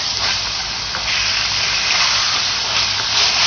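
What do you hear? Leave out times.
Lemongrass-coated pork cutlets sizzling steadily as they pan-fry in hot oil, with scattered crackles and spatters, while chopsticks turn the pieces in the metal pan.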